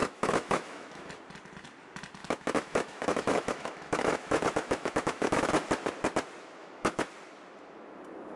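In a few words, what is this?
fireworks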